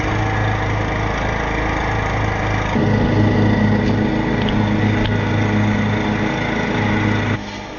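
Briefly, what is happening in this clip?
Cub Cadet XT1 Enduro riding mower's Briggs & Stratton engine running.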